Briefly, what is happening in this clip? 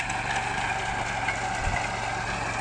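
Swaraj Code 12 hp mini tractor's engine running steadily while its rear rotary tiller churns dry soil. The engine note wavers slightly up and down.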